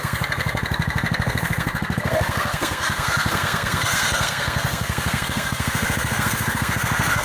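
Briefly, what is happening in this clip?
Small engine of a modified off-road riding lawn mower running as the mower is driven over rough ground.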